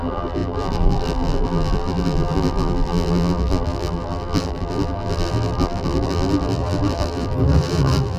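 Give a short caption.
ATV engine running steadily under way on a rough dirt trail, with constant knocking and rattling as it jolts over the ground.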